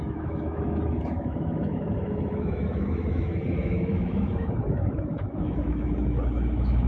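Steady road and engine noise inside a moving vehicle on a highway, with a heavy lorry and its trailer passing close alongside; a deeper low rumble grows from about five and a half seconds in.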